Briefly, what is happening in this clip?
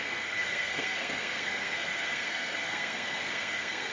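Electric hand mixer whipping egg whites into meringue in a glass bowl: a steady motor whir with a thin high whine.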